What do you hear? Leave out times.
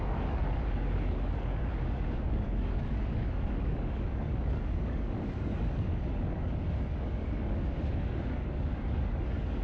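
BNSF double-stack intermodal freight cars rolling steadily past: a loud, continuous rumble of steel wheels on rail.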